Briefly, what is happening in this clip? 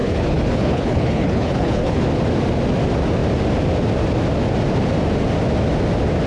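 Steady, loud rush of airflow over a camera mounted on the outside of a light single-engine piston aircraft in cruise flight, with the engine's low drone underneath.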